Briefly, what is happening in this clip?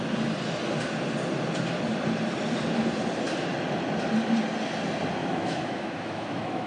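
Bombardier Toronto Rocket subway train departing the platform.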